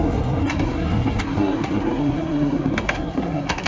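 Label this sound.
skid steer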